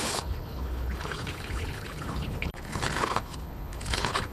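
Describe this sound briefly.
Hot cooking oil sizzling and crackling as pieces of pork deep-fry, a dense, steady hiss.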